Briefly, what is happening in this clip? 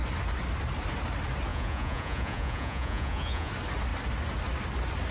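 Steady rain falling on the broad leaves of monstera plants, with a few faint, short high chirps now and then.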